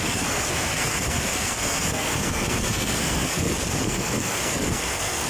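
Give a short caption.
Heavy rain pouring down, a steady dense hiss.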